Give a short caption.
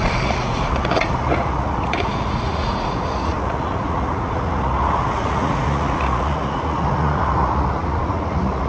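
Steady outdoor background noise with a low engine hum that rises and falls in pitch.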